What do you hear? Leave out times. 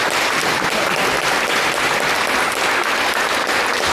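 Audience applauding in a large church.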